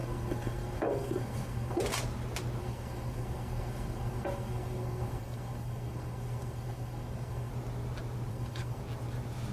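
A few light knocks and clicks as a new oil filter is handled and pushed up into its housing under a Unimog U1300L, the strongest about a second in and two more around two seconds. Beneath them runs a steady low background hum.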